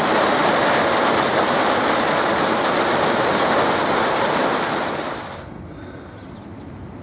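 Steady rain falling, an even wash of sound. About five seconds in it drops away to a much quieter, faint steady hiss.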